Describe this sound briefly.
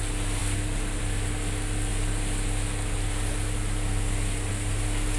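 Steady drone of a Hewescraft Sea Runner aluminum boat's motor running at an even speed, with water rushing past the hull.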